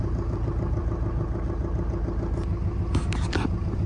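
Small sailing yacht's diesel engine running steadily under way, a low even rumble with a constant hum. A quick cluster of sharp clicks sounds about three seconds in.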